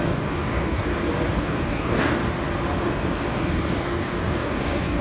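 Steady drone of a commercial kitchen's fans and equipment, with a constant low hum. A single short tap sounds about two seconds in.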